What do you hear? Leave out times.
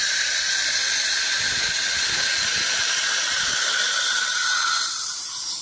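Compressed air hissing from a CNC router's automatic tool-change spindle while it loads a 5 mm drill from the tool rack.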